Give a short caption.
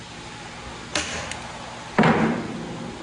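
Hammer blows on a wooden window frame: about nine sharp knocks at uneven intervals.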